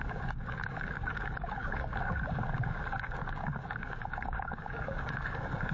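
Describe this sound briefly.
Underwater sound picked up by a submerged action camera.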